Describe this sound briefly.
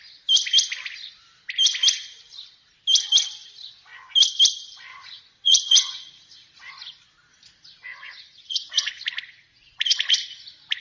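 Caged quails calling.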